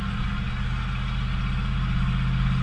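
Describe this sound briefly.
Ford 460 big-block V8 pulling a heavy trailer load, heard from inside the pickup's cab: a steady low engine drone as the truck moves off and drives on.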